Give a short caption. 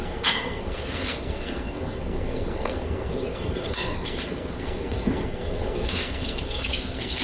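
A dog and a kitten playing on a wooden floor: short, irregular bursts of rustling and scuffling with a few sharp clicks, over a steady low hum.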